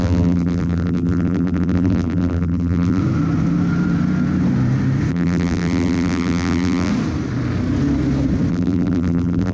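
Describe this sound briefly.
Dirt-track race car's engine heard from inside the cockpit at racing speed.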